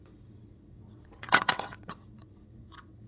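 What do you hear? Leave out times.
Sporadic small clicks and taps from handling plastic glitter-glue and paint tubes and their caps over a glass tray of slime.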